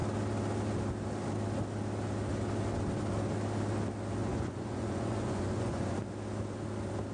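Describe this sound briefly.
Wooden river tour boat's engine running at cruising speed.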